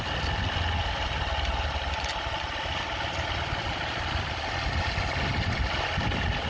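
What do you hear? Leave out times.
A motor vehicle's engine and road noise heard while driving: a steady low rumble with a few light clicks along the way.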